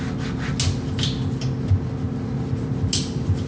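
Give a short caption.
Cloth wiping and rubbing on wooden kitchen cabinet doors, in repeated scratchy strokes.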